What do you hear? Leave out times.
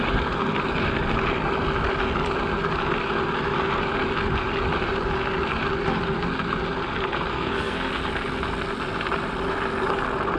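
Steady rushing wind noise on the camera microphone mixed with bicycle tyres rolling over a gravel trail, with a steady hum underneath.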